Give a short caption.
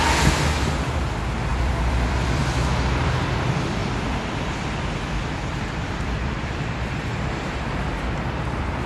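Street traffic going by on a wet road.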